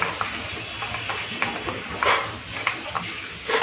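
A metal spoon stirring a thick mayonnaise and shredded-cabbage sauce in a stainless steel bowl: light clicking and tapping against the bowl, with a louder scrape about two seconds in and another near the end.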